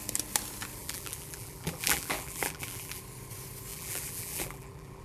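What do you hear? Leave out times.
Thin clear plastic bag crinkling and rustling as it is handled and pulled open.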